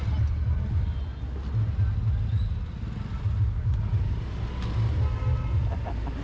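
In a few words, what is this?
scooter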